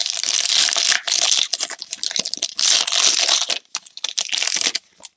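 Foil wrapper of a Panini Pinnacle basketball card jumbo pack being torn open and crinkled by hand, a dense crackling that stops a little after four and a half seconds in.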